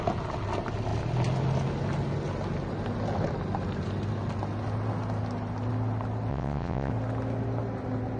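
An engine running with a steady low hum, stopping near the end.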